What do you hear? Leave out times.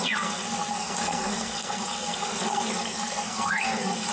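Water pouring from a thin plastic tube and splashing over plastic toy auto-rickshaws.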